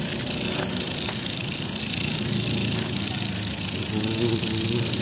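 Tamiya Mini 4WD car running along rough pavement, its small electric motor and plastic wheels making a steady low rumble. The speed controller is turned to a moderate, fast-walking speed.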